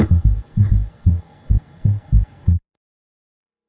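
A window slams shut with one sharp bang at the start, over a rapid low thumping of about three to four beats a second. The thumping stops abruptly about three seconds in, and the sound cuts to silence.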